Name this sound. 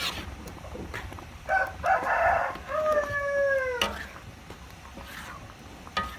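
spoon stirring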